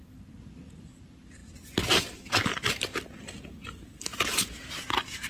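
Sticker sheets and paper cards handled: a sharp click a little over one and a half seconds in, then uneven bursts of rustling and crinkling.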